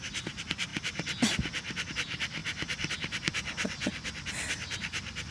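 Large dog panting fast and evenly, with its tongue hanging out, with one brief knock about one and a half seconds in.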